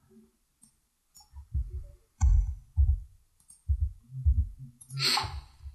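Scattered computer mouse clicks and low desk thumps, about ten short separate knocks with a brief soft hiss about five seconds in.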